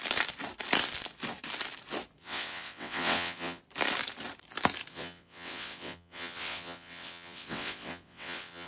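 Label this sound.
slime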